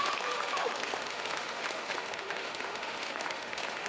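Applause from a group of children and adults, many hands clapping at once. A brief high held note sounds over it at the start and drops away before a second in.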